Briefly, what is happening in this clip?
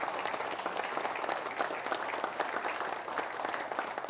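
An audience applauding: many people clapping densely.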